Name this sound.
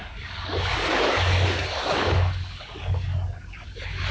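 waves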